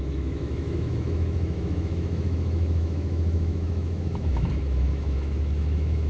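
Diesel engine of a tri-axle dump truck pulling away from a stop and gathering speed, a steady low rumble heard from inside the cab, with a brief change in the drone about four and a half seconds in.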